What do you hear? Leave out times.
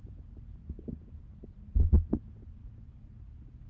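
Muffled low rumble of stream water recorded underwater by a cheap waterproof camera.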